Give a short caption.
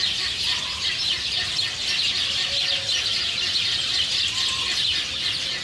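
Farmyard ambience: a continuous high-pitched chorus of chirping, with hens clucking now and then.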